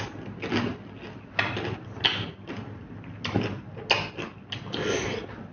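Close-up chewing of a mouthful of pani puri, the crisp fried puri shell crunching in about seven irregular bursts.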